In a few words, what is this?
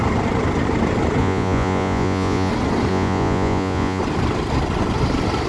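diesel engine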